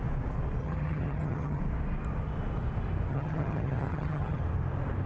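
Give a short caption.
Busy street traffic, with motorbikes and cars running past in a steady loud rumble.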